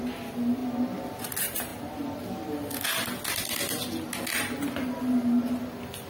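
A kitchen knife cutting into fresh taro stalks, giving a few sharp cutting clicks. The loudest come about three and four and a half seconds in.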